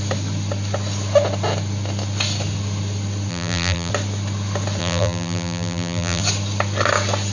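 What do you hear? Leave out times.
Glossy pages of a bound art book being turned by hand: soft paper rustles and light flicks.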